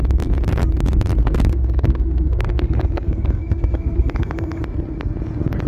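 Car driving at speed, heard inside the cabin: a low rumble of road and engine noise, with frequent crackles over it.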